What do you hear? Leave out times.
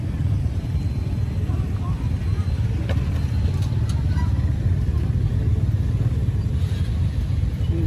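Street ambience.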